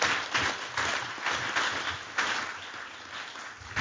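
Audience applauding, many hands clapping, thinning out and fading away near the end.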